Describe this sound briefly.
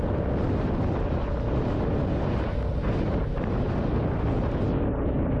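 Royal Enfield Classic 350's single-cylinder engine running steadily at road speed, under heavy wind buffeting on the microphone.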